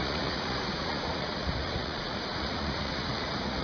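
Steady rushing noise of wind on the microphone mixed with Lake Michigan surf washing ashore.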